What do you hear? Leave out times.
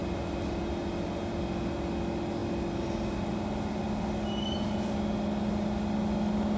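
Kawasaki C151 metro train slowing to a stop at the platform, with a steady low electric hum from its running gear.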